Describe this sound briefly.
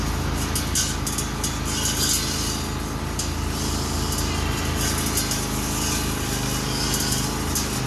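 Zero-turn riding mower with a front-mounted carbide-tipped saw-blade brush cutter running steadily while cutting into brush, with repeated bursts of high hissing noise as the blade hits stems and branches.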